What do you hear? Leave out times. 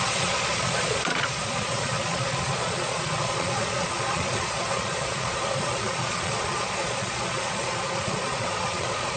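Food going into hot oil in a wok.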